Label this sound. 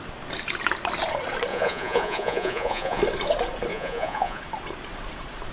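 liquid slip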